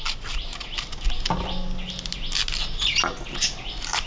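Knife blade scraping and cutting the skin of a raw green mango in short strokes, with birds chirping in the background.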